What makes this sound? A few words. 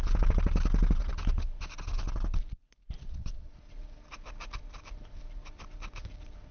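pencil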